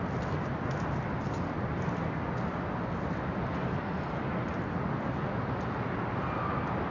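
Steady hum of city street traffic, an even outdoor rumble, cutting off abruptly just before the end.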